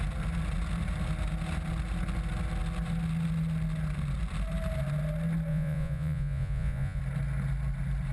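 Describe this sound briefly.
Caterham Classic's engine running hard at track speed, heard from the open cockpit, its pitch stepping down and climbing again several times as the car is driven around the lap. A heavy rumble of wind runs underneath.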